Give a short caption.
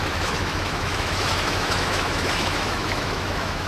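A ship under way on open water: a steady wash of water and wind with a faint low, even engine drone underneath.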